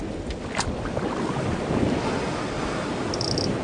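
Plastic and metal parts of a Hoover vacuum cleaner being handled during its teardown: a few sharp clicks in the first second and a brief high squeak about three and a half seconds in, over a steady rushing background noise.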